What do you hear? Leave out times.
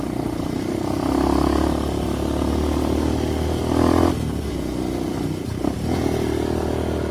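Trail motorcycle engine running at low speed on a rough dirt lane, the revs rising and falling with the throttle.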